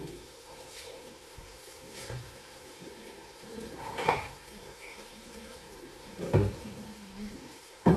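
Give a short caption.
Omelette and diced potatoes with onion sizzling in frying pans.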